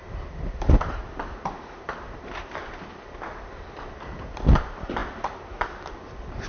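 Table tennis ball clicking off the table and paddles in a serve-and-receive drill, light irregular ticks. Two dull thumps stand out, about half a second in and near four and a half seconds in.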